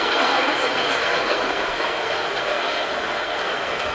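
MBTA Orange Line subway train passing, a steady rumble and hiss with faint high steady tones that slowly fades.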